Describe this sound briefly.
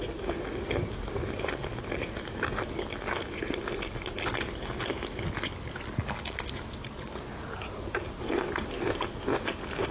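A person chewing a mouthful of sushi roll.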